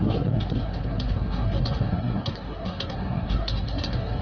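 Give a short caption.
Two diesel switcher locomotives running as they move slowly along the track with tank cars in tow: a steady engine drone with several held tones, and light ticking over it.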